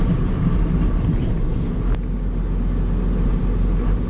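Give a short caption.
1994 Dodge Ram's 5.9-litre 12-valve Cummins inline-six turbo diesel running, heard from inside the cab while plowing a driveway. Its pitch shifts up and down several times as the truck moves back and forth.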